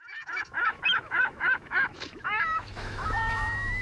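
A bird calling in a rapid series of about seven harsh, evenly spaced calls, roughly three a second, followed by a few shorter gliding calls and then a single thin, held high tone near the end.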